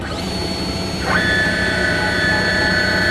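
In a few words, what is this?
CNC spindle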